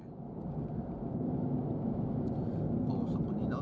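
Steady road and engine noise of a car at speed, heard inside the cabin, with a faint voice in the last second.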